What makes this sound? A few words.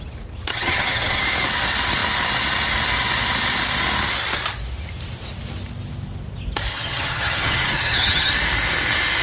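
pole saw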